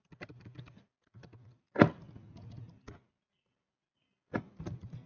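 Typing on a computer keyboard: faint keystroke clicks in short, scattered runs, the loudest a little under two seconds in.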